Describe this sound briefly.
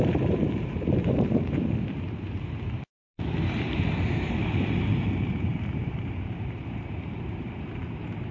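Wind buffeting the microphone in rain.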